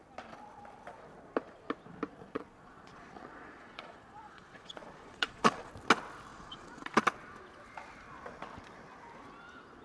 Walter-Friedrich-Str., Berlin Buch, Deutschland - skaterpark
Berlin Buch, the former derelict and abandoned skater park has been renovated. Though fenced because of Corona lockdown, many young people are practising on this Sunday afternoon in spring.
(Sony PCM D50)
19 April 2020